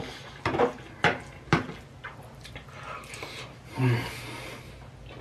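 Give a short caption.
A metal fork clicking and scraping in a plastic bowl, several sharp taps close together.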